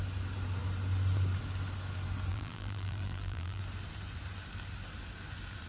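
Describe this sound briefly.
Whole squid sizzling on a hot metal grill grate: a steady hiss broken by a few sharp pops and crackles.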